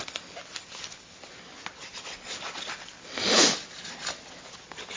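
Wooden craft dowel rubbed back and forth along the edge of a leather knife sheath, burnishing the beeswaxed edge: faint, scratchy rubbing, with one louder whoosh about three and a half seconds in.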